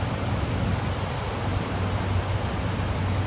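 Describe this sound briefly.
Steady low hum of distant engine noise.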